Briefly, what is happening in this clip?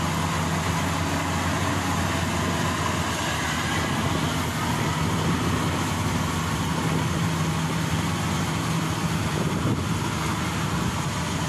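Maxxi Bimo 102 rice combine harvester running steadily while harvesting: a continuous engine hum under the dense mechanical clatter of its threshing and conveying machinery.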